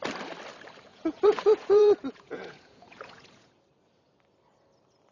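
A big hooked grass carp splashing and thrashing at the surface of the water. Over the splashing, about a second in, comes a quick run of four loud short cries, the last one drawn out.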